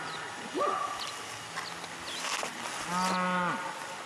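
Beef cattle mooing in a pasture: a short rising call about a second in and a longer, steady moo about three seconds in. A brief sharp click falls between them.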